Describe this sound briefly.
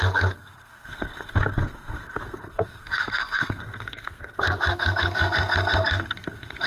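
Airsoft electric gun firing on full auto.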